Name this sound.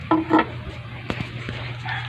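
rooster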